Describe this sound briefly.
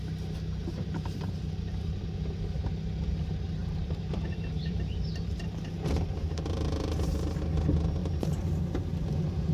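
Car engine running, heard from inside the cabin while driving on a rough dirt road.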